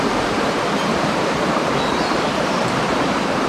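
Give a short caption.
Small mountain stream rushing over rocks and a little cascade, a steady rushing of water.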